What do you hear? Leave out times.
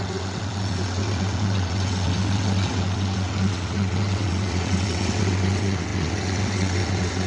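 Massey-Harris 22 tractor's four-cylinder engine running steadily at a constant pitch, growing gradually louder as the tractor works its way closer.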